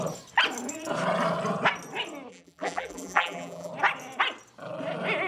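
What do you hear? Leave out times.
Two small dogs, a miniature schnauzer and a Lhasa apso, growling continuously in a gremlin-like way while tugging on a rope toy.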